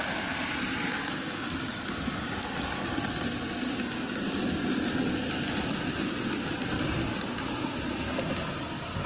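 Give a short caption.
N-gauge model trains running on plastic-based track: a whirring motor and the rattle of small wheels, with sharp clicks as the wheels cross the rail joints.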